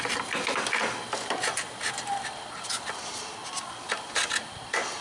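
Light scattered clicks and knocks of a Briggs & Stratton engine's air filter base being slid onto the carburetor and fitted by hand, with a sharper knock near the end.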